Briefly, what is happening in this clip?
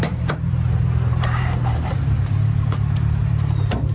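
A vehicle engine idling steadily.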